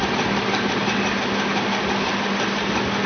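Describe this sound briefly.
Steady mechanical hum with an even hiss and a constant low tone, unchanging throughout, like a fan or similar appliance running in the room.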